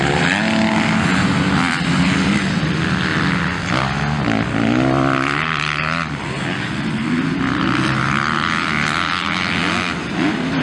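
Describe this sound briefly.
MX2-class motocross motorcycles racing around the dirt track, several engines overlapping and revving up and down as riders accelerate and shift.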